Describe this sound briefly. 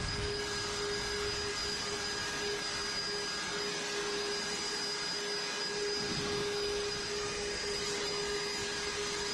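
Battery-powered EGO backpack leaf blower running steadily at high speed, a loud rush of air with a steady whine, blowing grass clippings off a concrete sidewalk.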